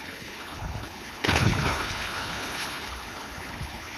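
A person jumping feet-first into a swimming hole: one loud, sudden splash about one and a half seconds in that dies away over a second, over the steady rush of a small waterfall.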